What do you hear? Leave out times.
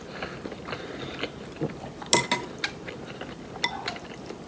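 Close-up chewing of braised pork belly, with small wet mouth clicks and light taps of metal chopsticks.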